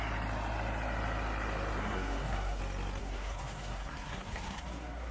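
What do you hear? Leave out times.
Diesel farm tractor engine running steadily while pulling a trolley loaded with soil.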